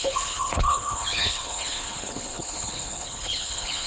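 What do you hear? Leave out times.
Forest ambience.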